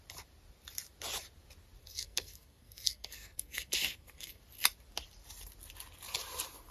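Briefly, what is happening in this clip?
Stickers being handled with tweezers and pressed and rubbed down by hand onto a spiral-bound paper notepad page: paper rustling and rubbing in stretches, with scattered sharp clicks and taps.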